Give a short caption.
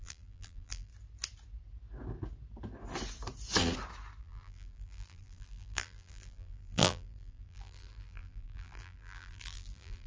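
Plastic packaging being handled and sprinkles being poured while slime toppings are added: scattered light clicks.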